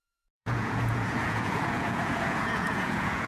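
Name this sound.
traffic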